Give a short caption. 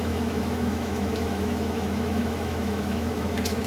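Carrot halwa cooking in an iron kadhai over a gas flame, with a handful of sharp pops, over a steady low hum.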